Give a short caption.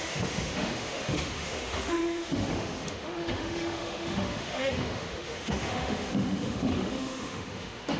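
Electric 2WD RC buggies racing on an indoor carpet track, with motor whine and tyre noise under voices from the hall. Scattered short clicks and knocks run through it.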